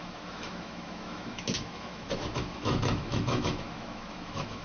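Knife blade scraping along the edge of a plastic towel-bar bracket on a painted wall, cutting it free in short scratchy strokes, busiest about three seconds in.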